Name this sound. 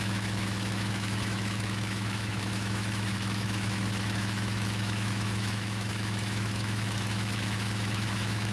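radial engine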